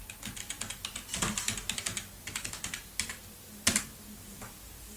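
Typing a password on a computer keyboard: a quick run of key clicks, then a single louder click about three and a half seconds in.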